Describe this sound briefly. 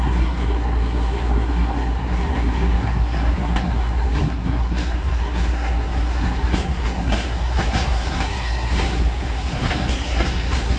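Union Pacific GE AC6044CW and EMD SD70M diesel locomotives passing close by under power as they pull a double-stack container train away from a stop: a deep, steady engine rumble with a few sustained tones. In the later part, the clicks of wheels over rail joints come through as the loaded stack cars roll by.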